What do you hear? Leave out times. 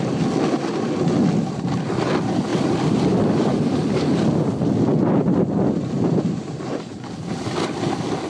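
Wind rushing over a phone's microphone during a downhill ski run.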